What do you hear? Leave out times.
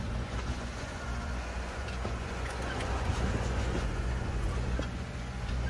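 Bulldozer's diesel engine running steadily under load, with a few sharp knocks along the way.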